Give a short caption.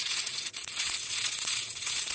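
Stick (arc) welding on thick steel plate.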